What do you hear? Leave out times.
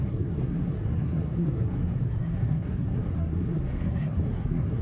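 Boeing 787-10 in flight, heard inside the cabin: a loud, steady low rumble of jet engines and rushing air.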